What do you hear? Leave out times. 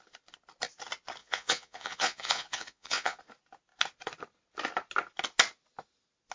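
Clear plastic zip-lock bags being handled and crinkled, with the small hardware inside rattling, in several irregular bursts of rustling broken by sharp clicks.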